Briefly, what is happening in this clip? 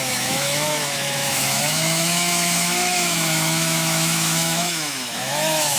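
Two-stroke chainsaw carving into a wooden stump, the engine revving up and easing off over and over as the chain bites, with short drops to a lower pitch between cuts.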